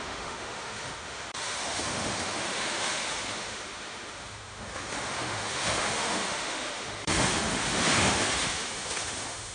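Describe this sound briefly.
Small surf washing up the beach, rising and falling in slow swells, with wind buffeting the microphone.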